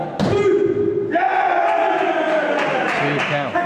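A man's voice singing two long held notes, the second starting higher and sliding slowly down in pitch for over two seconds. A single sharp smack comes just before the first note.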